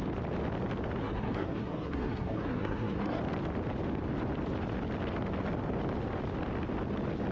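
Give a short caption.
Steady wind rush and road noise of a vehicle cruising on a sealed highway, with wind buffeting the microphone.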